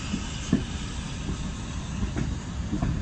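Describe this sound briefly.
Wheels of a diesel-hauled Mark II passenger coach rolling slowly over the track, heard from an open carriage window: a low rumble with irregular knocks and clicks over rail joints and pointwork.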